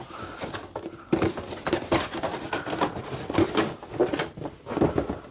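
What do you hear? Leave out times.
Cardboard packaging being opened and handled: a string of knocks, taps and scrapes as the box is slid out and its hinged lid folded open.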